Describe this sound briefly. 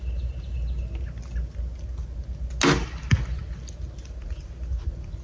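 A compound bow shot.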